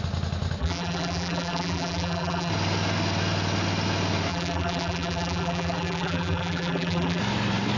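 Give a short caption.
ATV engine running at steady revs while the quad is winched up a steep forest slope.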